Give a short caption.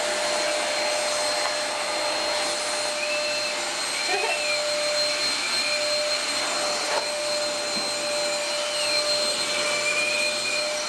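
Upright vacuum cleaner running on carpet: a steady motor whine over an even rush of air.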